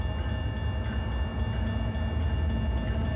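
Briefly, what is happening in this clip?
Railroad grade-crossing warning bell ringing continuously.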